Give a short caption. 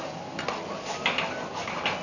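A metal ladle clinking and scraping in a frying pan as a chicken-and-cashew curry sauce is stirred, with many short irregular knocks over a steady hiss.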